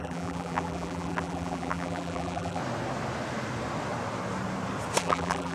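Steady outdoor hum of distant traffic, broken about five seconds in by the sharp crack of a tennis ball struck by a racket, with a lighter tap just after.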